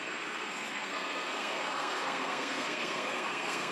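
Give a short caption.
A distant engine passing by.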